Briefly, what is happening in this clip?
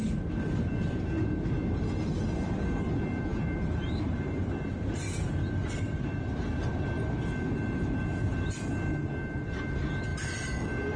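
Freight train of autorack cars rolling past at a grade crossing: a steady rumble of steel wheels on rail with scattered clicks and clanks, and a steady high-pitched tone over it.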